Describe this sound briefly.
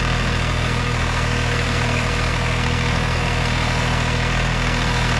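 John Deere compact tractor engine running steadily as the tractor drives slowly up close, growing slightly louder as it nears.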